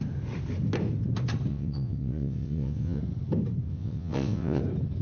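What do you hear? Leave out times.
Scattered knocks and clunks from a wooden door frame being handled and a spirit level set against it, over a steady low rumble.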